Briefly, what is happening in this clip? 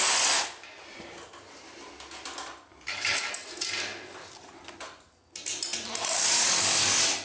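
Cordless SDS rotary hammer drilling into the wall through a metal drywall profile, to fix it with hammer-in plugs.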